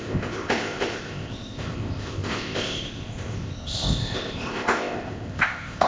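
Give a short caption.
Squash rally.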